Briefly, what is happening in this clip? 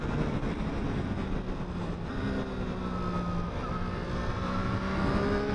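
2020 Triumph Street Triple 765 RS's 765 cc inline-three engine under way, over a steady rush of wind.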